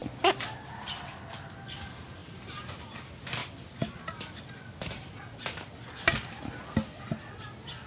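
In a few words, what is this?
cloth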